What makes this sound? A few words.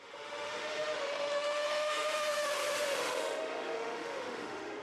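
racing motorcycle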